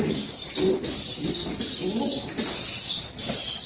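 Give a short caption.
Young pigeon begging for food from a parent.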